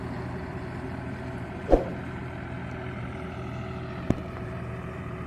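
John Deere tractor's diesel engine running steadily at a low level. A thump comes about one and a half seconds in and a short sharp click about four seconds in.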